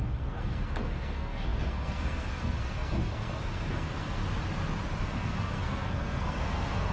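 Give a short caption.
Road traffic on a city street: a steady rumble of passing cars and trucks.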